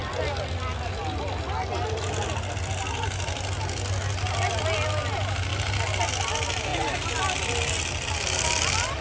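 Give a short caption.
Demolition-derby pickup truck engines running with a steady low rumble as the trucks drive onto the dirt arena, over the chatter of a grandstand crowd.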